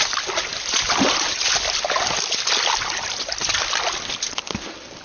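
Boots splashing and sloshing step by step through a shallow, rocky stream, with water trickling. The splashing dies down near the end as the walker steps out onto dry ground.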